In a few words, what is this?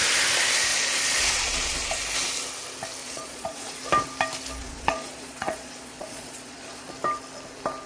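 spatula on pan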